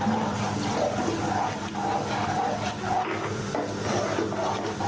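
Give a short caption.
Flat spatula stirring and scraping a thick flour-and-milk white sauce round a non-stick kadai on a gas stove, over a steady rushing hiss.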